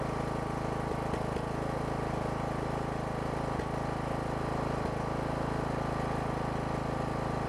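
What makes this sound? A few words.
lawn mower engine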